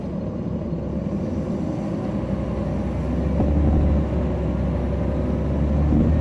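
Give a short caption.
Caterpillar C13 ACERT diesel of a NABI 40-SFW transit bus heard from on board, running steadily at low speed.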